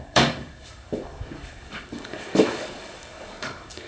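A wall power switch clicking on about a third of a second in, followed by a few faint knocks.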